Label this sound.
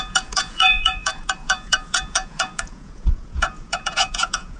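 spoon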